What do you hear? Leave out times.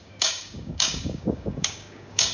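Hammer blows on a steel drift against the rear axle trailing arm of a Peugeot 206, driving out a torsion bar.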